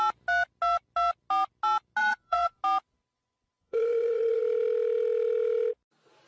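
Touch-tone telephone dialing: about eleven quick key beeps in a row, then a steady ring tone on the line for about two seconds as the call goes through.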